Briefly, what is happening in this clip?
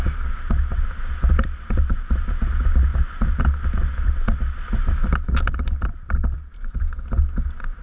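Downhill mountain bike running fast over a rough dirt trail, heard from a helmet camera. Heavy wind rumble on the microphone mixes with a constant rattle and knocking from the bike over the bumps.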